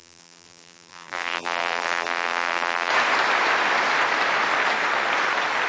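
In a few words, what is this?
applause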